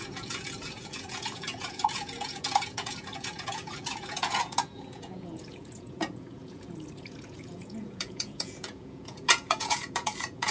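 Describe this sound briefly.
A spoon stirring liquid seasoning.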